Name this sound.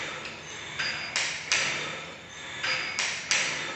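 cable machine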